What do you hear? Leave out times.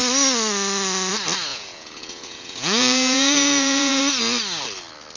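Petrol chainsaw cutting into the trunk of a large tree at full throttle, its pitch sagging under load. The throttle is let off and opened again several times.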